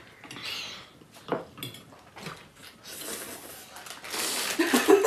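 Chopsticks and a fork clicking and scraping against plates and bowls while noodles are eaten, with soft eating noises; a voice starts near the end.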